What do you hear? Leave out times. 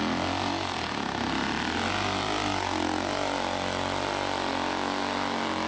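Dirt bike engine at full throttle on a steep hill climb, revving hard with its pitch rising and falling as the rider works the throttle.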